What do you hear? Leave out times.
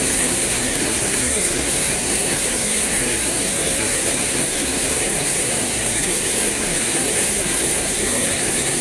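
Steady rushing of water pouring over a river weir and sluice spillway, a constant even noise without a break.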